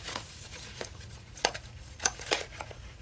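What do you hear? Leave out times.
Paperboard box being handled as a bamboo matcha whisk is slid into it: scattered light taps and rustles.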